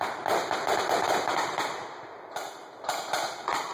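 Gunfire from a mock firefight, most likely rifles firing blanks: a rapid, irregular string of sharp cracks at a few per second, a lull of under a second, then another cluster of shots.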